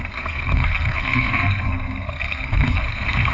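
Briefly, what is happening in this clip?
Single racing scull under way.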